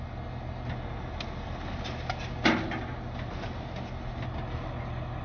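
Tow truck engine idling steadily, with a single sharp knock about two and a half seconds in.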